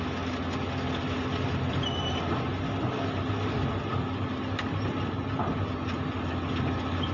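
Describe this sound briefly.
Komatsu excavator's diesel engine running steadily with a low hum, heard from inside the operator's cab while the machine works.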